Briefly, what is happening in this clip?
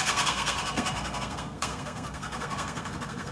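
Pencil shading on drawing paper: rapid, rhythmic back-and-forth scratching strokes.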